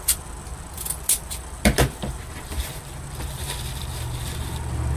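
Scissors snipping ribbon as its end is cut into a dovetail (V-notch): four sharp snips in the first two seconds, the loudest two close together. After that, faint rustling of ribbon being handled.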